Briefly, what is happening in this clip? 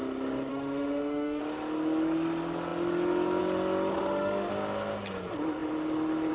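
Ferrari V8 race car engine heard from inside the car at racing speed. The revs climb steadily under acceleration, fall sharply several times as the driver lifts off and changes gear.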